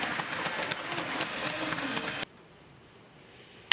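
Baseball stadium crowd noise full of claps, cut off abruptly about two and a half seconds in. After a quieter stretch comes a single sharp crack near the end: a wooden bat hitting the ball.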